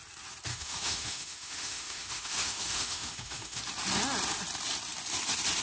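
Tissue paper crinkling and rustling loudly as a length of fabric is unwrapped from it and shaken out, starting about half a second in.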